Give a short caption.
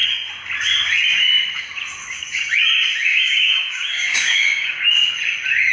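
A roomful of pet lovebirds and other small parrots chirping continuously, many high calls overlapping.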